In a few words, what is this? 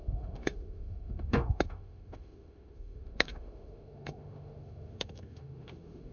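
wheelbarrow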